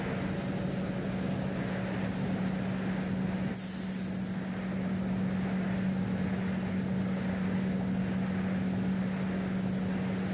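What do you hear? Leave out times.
Ward three-color rotary die cutter and its stacker line running in production: a loud, steady industrial machine din with a constant low hum.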